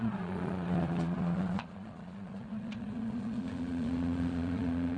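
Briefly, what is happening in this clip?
Volvo TGB 13 off-road truck's B30 straight-six engine running under way.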